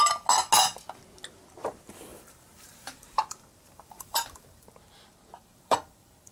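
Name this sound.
dishes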